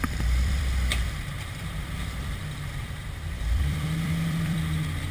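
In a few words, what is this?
jeep engine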